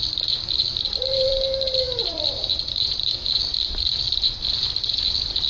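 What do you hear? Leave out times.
Steady high chorus of night insects, crickets among them.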